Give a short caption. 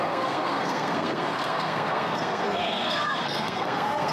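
Basketballs bouncing on a hard court amid a general hubbub of crowd voices, echoing in a large hall.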